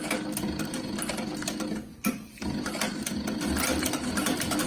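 SEWPRO 266 extra-heavy-duty zig-zag sewing machine stitching through red webbing: a regular rhythm of needle strokes over the hum of the machine. It stops for about half a second a little after two seconds in, then sews on.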